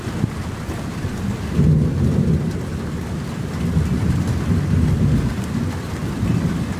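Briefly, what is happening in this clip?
Steady rain falling on a lake's surface, with rolling thunder rumbling under it in several swells.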